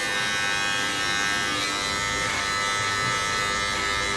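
Electric hair clippers buzzing steadily as they trim a man's beard.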